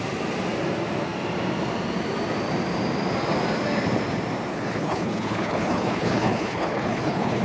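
Mexico City Metro train pulling out of the station alongside the platform: a loud, steady running rumble, with a faint rising motor whine about three seconds in as it picks up speed.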